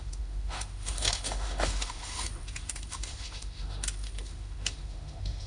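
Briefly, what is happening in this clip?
Small metal clinks and clicks of a nylon shoulder bag's strap hardware, the swivel snap hook and ring knocking together as the strap is clipped on by hand, with light rustling of the nylon. The clicks come scattered.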